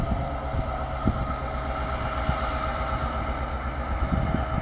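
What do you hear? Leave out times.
CN diesel locomotive rolling slowly on its approach, its engine a low rumble under a steady high whine, with a few clunks from the wheels and train.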